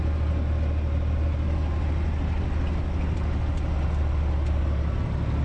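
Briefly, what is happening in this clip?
Universal 445 DT tractor's four-cylinder diesel engine running steadily as the tractor drives across the field, heard from inside its cab.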